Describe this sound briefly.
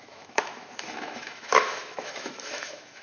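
Paper and cardboard watch packaging being handled: faint rustling with three short sharp taps.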